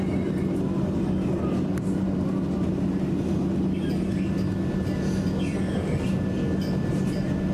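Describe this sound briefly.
Alstom Citadis 302 tram running, heard from inside the car: steady rolling noise with an electric hum.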